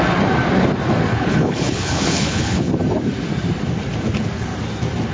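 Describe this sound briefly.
Whoosh high-speed electric train rushing past at speed and disappearing into a tunnel.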